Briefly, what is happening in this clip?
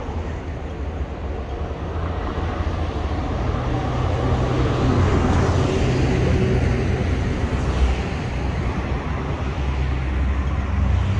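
Road traffic on a busy city street, with vehicles passing steadily.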